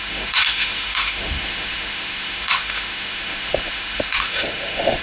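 Metal cutlery clinking against a bowl and tapping as a thick sauce is scooped and dolloped onto bread slices: a handful of sharp, irregular clicks, the loudest about half a second in.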